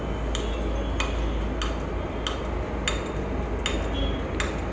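Light clinks about every two-thirds of a second as cooked tomatoes are pressed and crushed through a stainless steel mesh strainer with a wooden masher, some with a short high ring.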